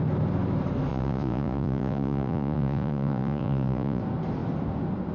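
Mercedes-Benz Citaro C2 city bus under way, its diesel engine running with a steady low rumble and road noise, heard from inside the cabin; the level eases a little toward the end.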